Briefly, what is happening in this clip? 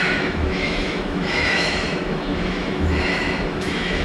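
A woman breathing hard from exertion during squats.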